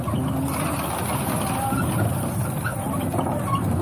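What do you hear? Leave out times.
Safari ride truck driving along the dirt track, its engine and road rumble steady and unbroken.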